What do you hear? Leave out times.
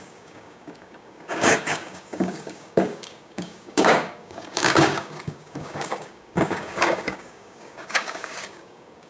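A cardboard shipping box being opened by hand.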